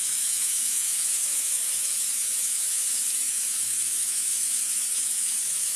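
Marinated basa fish fillets frying in hot mustard oil in a nonstick pan: a steady sizzle.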